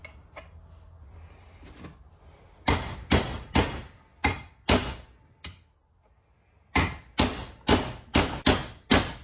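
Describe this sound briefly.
Hammer striking a steel punch to drive the steel shaft out of a CFMOTO side-by-side's stock A-arm bushing.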